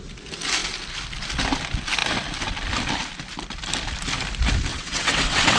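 Dry fallen leaves and twigs rustling and crackling as a hand pushes into the leaf litter, with dull knocks of handling underneath; it starts about half a second in and goes on unevenly.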